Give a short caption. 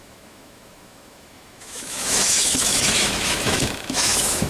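A sheet of drawing paper slid and turned on a table.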